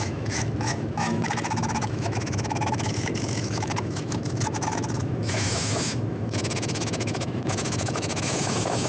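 A shop rag scrubbing and wiping a rusty brake backing plate and axle hub, then an aerosol can of brake parts cleaner sprayed in a few hissing bursts, the last one long and steady.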